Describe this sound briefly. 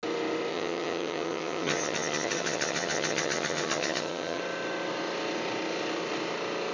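Motor-driven apple grinder for a homemade cider press running steadily with a mechanical hum. The sound breaks off for an instant at a cut.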